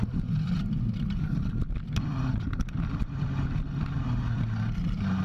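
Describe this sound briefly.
Mountain bike riding a dirt trail, heard through a camera mounted on the bike: a constant heavy rumble of tyres and wind buffeting, with scattered knocks and rattles over bumps and a low hum that shifts up and down in pitch.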